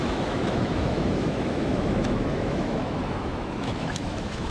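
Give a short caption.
Surf washing up over the sand at the water's edge, with wind buffeting the microphone: a steady, loud rushing noise.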